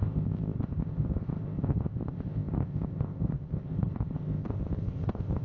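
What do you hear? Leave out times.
Motorcycle engine running steadily at road speed, with heavy wind noise buffeting the camera microphone.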